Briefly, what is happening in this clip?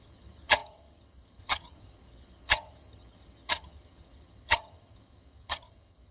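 Three antique pendulum wall clocks, a Syn Sin, a cuckoo clock and a 1927 Mauthe, ticking together.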